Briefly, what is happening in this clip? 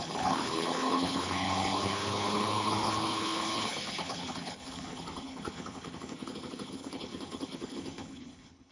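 Two-stroke moped engine running hard on a roller dynamometer.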